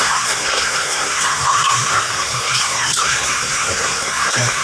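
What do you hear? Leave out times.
Close-miked eating sounds: a person chewing grilled barbecue.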